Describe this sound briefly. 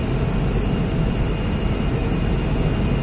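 Steady machine noise with a high whine running throughout, with a few faint clicks of metal parts being handled.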